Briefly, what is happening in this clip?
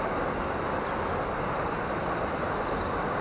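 Steady rush of water pouring through an old river weir, an even, unbroken noise.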